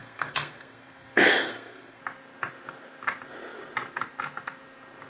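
Screwdriver working the screws of a small plastic rotary pump housing: a string of small, irregular clicks and ticks of metal on plastic, with one brief louder rustle about a second in.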